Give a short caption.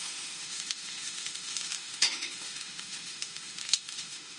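Egg omelette frying in a stainless steel pan: a light sizzle with sharp taps and scrapes of a metal spatula and spoon.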